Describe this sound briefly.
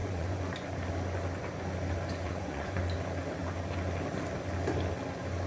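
Rice and masala bubbling at a boil in a shallow non-stick pan.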